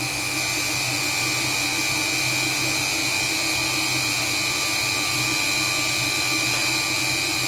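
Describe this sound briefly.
BF20 milling machine's spindle, driven by a 1 hp three-phase motor, running steadily while an end mill cuts an aluminium block: a continuous machining whine with a steady high tone.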